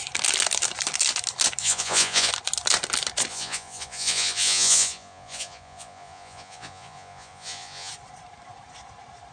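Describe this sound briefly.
Hands handling merchandise packaging: a cardboard box and clear plastic sleeves rustling.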